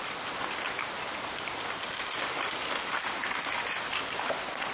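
Fingers tearing apart barbecued iguana meat and its charred skin: faint, irregular small clicks and crackles, busier in the second half.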